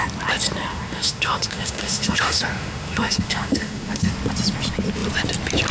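Quiz team members whispering quietly to one another as they confer on their answers.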